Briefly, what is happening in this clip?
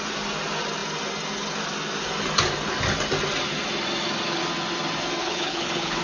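iRobot Roomba i7+ robot vacuum cleaning a hard laminate floor.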